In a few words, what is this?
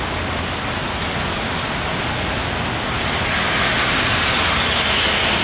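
rain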